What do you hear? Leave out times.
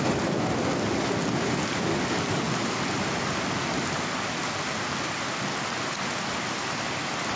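Steady rain falling.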